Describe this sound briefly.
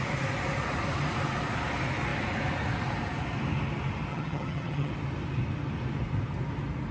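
Steady low engine and road noise from inside a car driving through town traffic.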